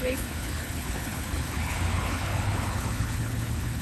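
Parked police SUV's engine idling, a steady low hum.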